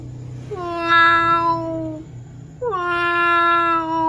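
Domestic cat meowing in long, drawn-out calls: one trailing off just after the start, a second lasting about a second and a half, and a third beginning near the end. Each call dips slightly in pitch at its onset and then holds level.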